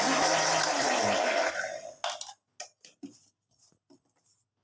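Electric mixer-grinder blending banana and milk into batter, running steadily, then switched off about two seconds in and winding down. A few light clinks and knocks of dishes follow.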